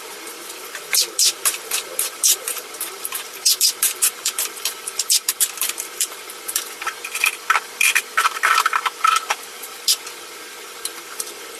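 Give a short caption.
Stainless spoon clinking and scraping against an aluminium wok as a chunky chicken and vegetable stew is stirred, in sharp, irregular clicks.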